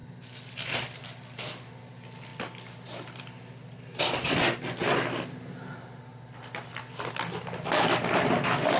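Rustling and crinkling of a shopping bag and packaging as groceries are packed back into it, coming in three bursts, the loudest near the end.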